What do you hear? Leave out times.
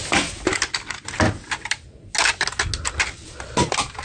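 Hard plastic pencil box and its small plastic parts handled on a table.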